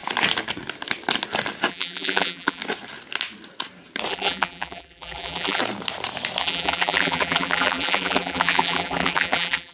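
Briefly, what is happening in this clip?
A padded paper mailer envelope being torn open and crinkled by hand: a dense run of crackling and tearing paper.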